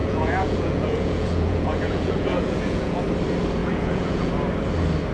London Borough of Newham, UK - view over Olympic site
14 March 2012